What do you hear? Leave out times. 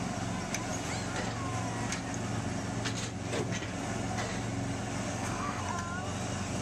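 Small gasoline engine of an Autopia ride car running steadily while it is driven along the track, with a few short bits of voice over it.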